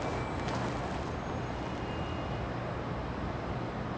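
Steady outdoor street ambience: a low, even hum like distant traffic, with a few faint clicks near the start.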